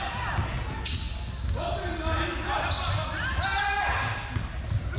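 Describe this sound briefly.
Basketball dribbling and players' and spectators' voices echoing in a large gym.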